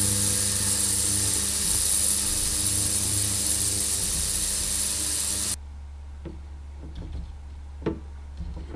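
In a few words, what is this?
spray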